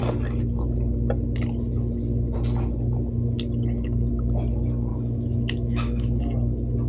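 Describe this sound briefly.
Close-up chewing of soft food (beans, mashed potatoes and roast in gravy).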